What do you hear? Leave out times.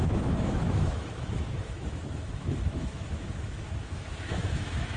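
Wind buffeting the microphone of a camera riding along on a moving motorcycle: a low, gusty rumble that rises and falls.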